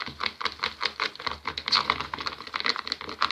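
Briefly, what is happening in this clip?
A stirring stick scraping and clicking quickly against the sides of a plastic bowl while stirring powder into a glue and shaving-foam mixture.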